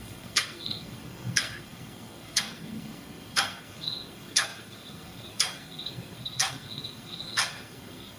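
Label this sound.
ticking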